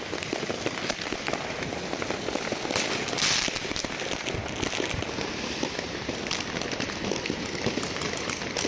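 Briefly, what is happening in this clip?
Dense, continuous crackle of many fireworks and firecrackers going off at once.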